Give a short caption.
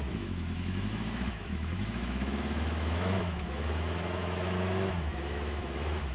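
Off-road 4x4 vehicle's engine running under load and being revved, its pitch climbing and dropping again and again.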